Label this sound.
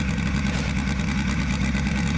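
car engine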